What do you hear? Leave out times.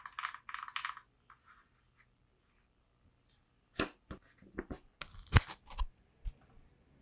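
Mechanical keyboard being unboxed.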